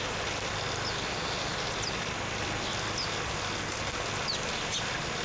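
Small garden birds at feeders giving a handful of brief, high, falling chirps, scattered over a faint steady background hiss.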